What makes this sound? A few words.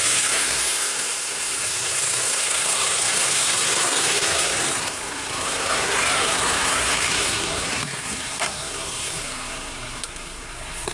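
car engine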